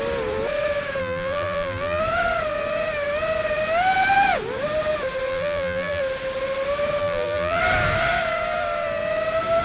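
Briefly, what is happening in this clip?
Brushless motors of a 5-inch FPV racing quadcopter (2205-size, 2300kv, on a 4S battery) whining in flight, the pitch swooping up and down as the throttle is punched and eased through tight turns. Recorded on the onboard camera, with wind noise underneath.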